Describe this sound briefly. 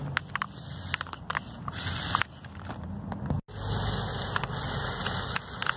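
Lego Technic RC snowmobile's two buggy motors whining through the drivetrain, their pitch shifting up and down as the tracks churn through snow, with many small crackling clicks.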